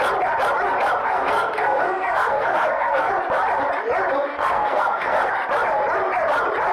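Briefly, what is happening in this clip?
Dogs barking nonstop in a shelter kennel row, the barks overlapping into a loud, unbroken din, with the dog at the bars barking up at the camera among them.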